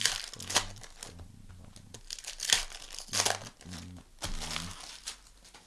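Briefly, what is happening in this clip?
Foil trading-card pack wrappers crinkling and tearing as they are ripped open by hand, again and again, with the cards inside being handled.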